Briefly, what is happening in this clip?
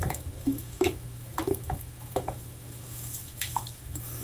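A wooden stick stirring thick raw soap batter in a glass bowl, working in fragrance oil: soft wet squishing with scattered light knocks of wood on glass.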